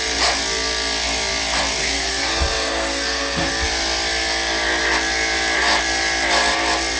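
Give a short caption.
Electric dog grooming clippers with a #7 blade running with a steady buzz as they shave a dog's coat.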